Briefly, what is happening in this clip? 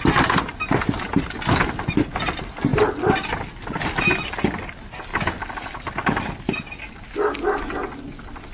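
A horse's hooves clip-clopping on a paved road at a walk as it pulls a wooden cart, in an uneven string of knocks.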